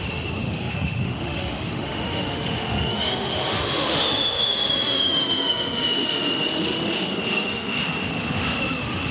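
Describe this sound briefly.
A-10 Thunderbolt II's twin TF34 high-bypass turbofan engines running in flight: a loud, high whine over a steady rumble.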